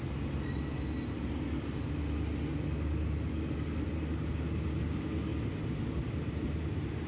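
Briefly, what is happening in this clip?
Alsthom diesel-electric locomotive's engine running steadily with the train at a standstill, a deep continuous drone.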